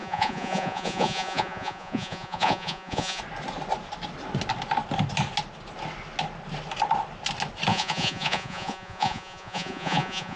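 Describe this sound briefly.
Irregular clicks, knocks and rustling of hands working plastic trim parts and wiring connectors on a car's steering column, over a faint steady hum.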